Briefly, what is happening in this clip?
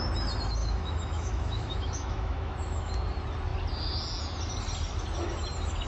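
Small songbirds chirping and twittering in quick high phrases, on and off, over a steady low rumble in the background.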